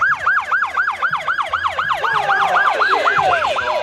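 Police vehicle siren on its fast yelp setting: quick rising-and-falling pitch sweeps repeating about five times a second.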